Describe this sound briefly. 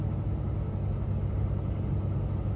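Steady drone inside a Kenworth T680 semi-truck cab at highway speed, engine and tyres on a wet road.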